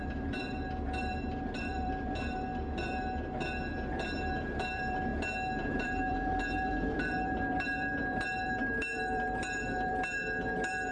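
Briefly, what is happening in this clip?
EMD GP7 diesel locomotive with its 16-cylinder two-stroke engine drawing near and passing close by, its running sound growing steadily louder.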